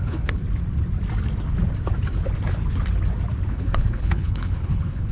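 Water splashing over a steady low rumble, with a few sharp ticks about half a second in and again around four seconds.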